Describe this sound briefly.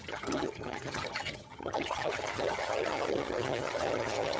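Muddy water splashing and sloshing in a basin as a hand swishes a toy car back and forth through it to wash it.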